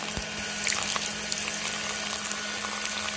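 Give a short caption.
Small electric motor on a toy tractor whining steadily as it drives a rubber-band belt to a miniature water pump, with water splashing out of the pump's spout and running along a channel.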